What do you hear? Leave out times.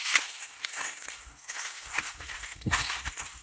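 Leaves and brush rustling and crackling steadily as someone pushes through dense undergrowth, with irregular low thumps from movement.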